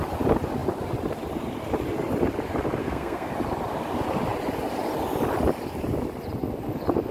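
City traffic: cars driving through a street intersection close by, a steady tyre and engine noise, with wind rumbling on the microphone.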